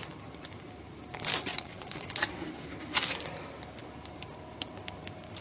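A brake pad being worked out of a car's brake caliper by hand, with faint rustling and light clicks of metal on metal and the crinkle of a plastic glove. Three short, louder scrapes come between about one and three seconds in.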